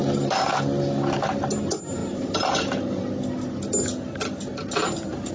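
Sharp metallic clinks and knocks of a steel wrench and coupling parts being handled on a metal workbench, about four louder ones with a short ring, over a steady low hum.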